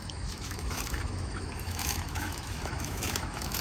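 Eating candy: faint scattered crinkles and crackles of a small candy wrapper being handled, and chewing, over a steady low hum.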